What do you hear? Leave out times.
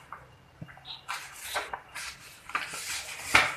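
Sheet of origami paper rustling and crackling as hands fold and crease it against a table.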